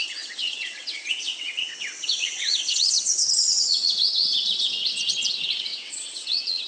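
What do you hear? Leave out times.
Birdsong: several songbirds singing overlapping high warbling and twittering phrases, with short lulls between runs.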